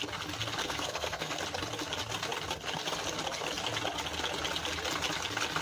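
Hand wire whisk beating sugar and cooking oil in a plastic bowl: a rapid, steady clatter of the wires scraping and knocking against the bowl.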